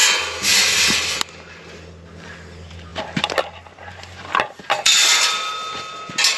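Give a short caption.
Steel-framed wire goat gate clanking and rattling against its hinge bolts as it is shifted and swung into place, in several bursts of metallic clatter with a little ringing.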